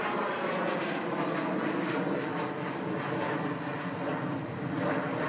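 Boeing 727's three rear-mounted Pratt & Whitney JT8D turbofans as the jet climbs away after a low pass: a steady rushing jet noise with a faint steady hum underneath.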